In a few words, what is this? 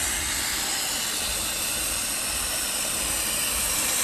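espresso machine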